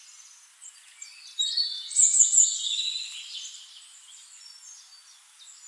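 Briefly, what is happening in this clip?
Several songbirds singing and chirping.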